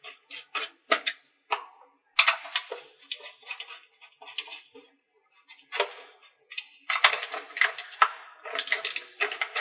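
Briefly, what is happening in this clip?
Hex-key wrench tightening the cowling bolts on a dry scroll pump: a series of light metallic clicks and taps.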